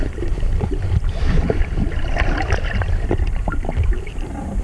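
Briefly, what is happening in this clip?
Underwater sound picked up by a diver's camera.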